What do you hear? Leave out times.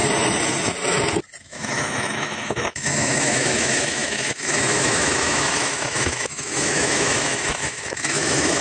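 A knife blade slicing through a block of kinetic sand makes a gritty, crunchy hiss.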